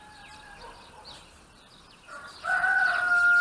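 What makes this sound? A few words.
rooster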